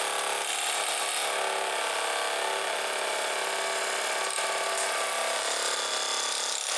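Small battery-powered DC hobby motor of a homemade plastic-bottle boat running with a steady whine. Short hissy bursts come about half a second in and a few times near the end.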